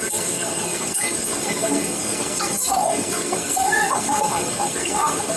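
Water bubbling in a pot on a gas stove, faint irregular little pops, with a few light clicks.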